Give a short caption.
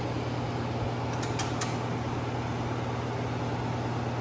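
Electric floor-drying blower (air mover) running steadily with a low motor hum, blowing across a freshly washed concrete floor.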